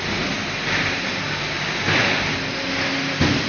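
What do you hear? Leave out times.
Steady machinery noise of an industrial continuous microwave bacon-cooking line.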